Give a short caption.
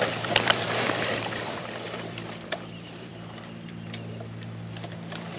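Brush and branches rustling as someone moves about inside a bush, with a few sharp snaps and clicks. A steady low hum runs underneath.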